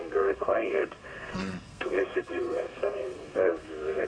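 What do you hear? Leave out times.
Speech only: a person talking continuously, the words not made out by the recogniser.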